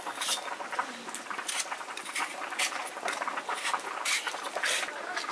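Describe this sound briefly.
Kitchen knife shaving the skin off a squash in short, irregular scraping strokes.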